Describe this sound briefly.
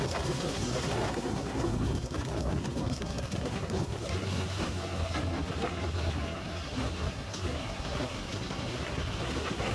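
Yamaha MT-09 three-cylinder motorcycle engine running at road speed, its pitch rising several times as it pulls through the gears, under a rush of wind on the microphone.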